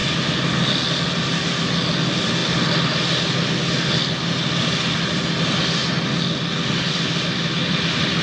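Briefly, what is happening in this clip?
Dronningborg 1250 combine harvester running steadily while cutting and threshing grain: a continuous mechanical drone of engine and threshing machinery.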